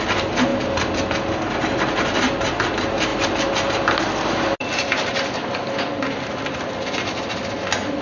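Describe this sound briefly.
A garlic clove rubbed over a crisp fried rye-bread crouton, a dry scraping on the toasted crust, over a steady hum.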